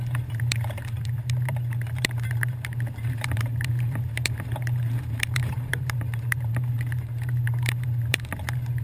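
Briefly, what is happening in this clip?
Steady low drone of a passenger ferry's engines under way, with scattered sharp ticks of rain and spray striking the camera.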